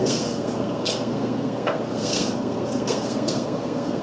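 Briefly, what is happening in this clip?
Metal clinks and knocks of tools on the radial drill's head as the feed handle is taken out and refitted.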